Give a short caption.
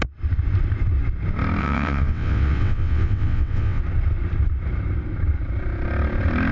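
Off-road motorcycle engine revving up and easing off again and again, pitch climbing through the gears, with a heavy steady low rumble underneath.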